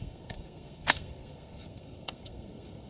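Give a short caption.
Light metallic clicks from handling an AR-type short-barreled rifle while a suppressor is fitted to its muzzle.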